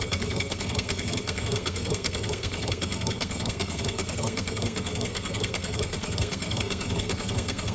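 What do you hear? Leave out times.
Live steam Denver & Rio Grande narrow-gauge 2-8-2 locomotive running fast on compressed air, giving a rapid, evenly spaced run of exhaust beats; the even beat shows its piston valves are set square.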